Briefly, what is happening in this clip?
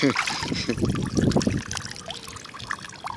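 Water trickling in thin streams out of holes in a plastic bag holding live fish and splashing into the water below, in irregular surges.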